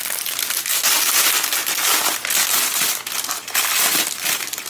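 Clear cellophane packaging sleeve crinkling and rustling irregularly as a fabric zipper pouch is worked out of it by hand.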